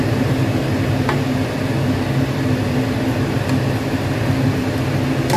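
A steady machine hum, a low drone with a few fixed tones, like a running fan or appliance motor. A faint click comes about a second in and another near the end.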